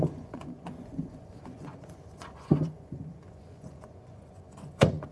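Bowls of frosting set down and knocked on a countertop: three sharp knocks, about two and a half seconds apart, each with a short hollow ring.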